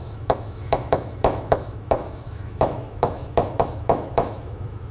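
Chalk tapping and scraping on a blackboard as an equation is written: a quick, faint series of sharp taps, about three a second, with a short pause near the middle.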